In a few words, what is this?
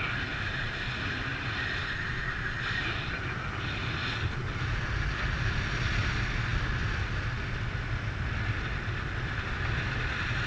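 wind noise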